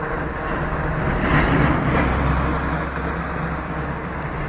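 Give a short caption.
Highway traffic of trucks and buses.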